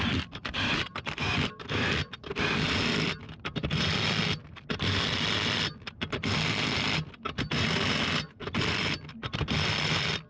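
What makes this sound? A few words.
impact wrench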